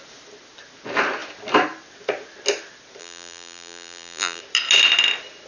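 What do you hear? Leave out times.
Skate tool socket turning a nut onto a skateboard truck axle: irregular metal clicks and scrapes.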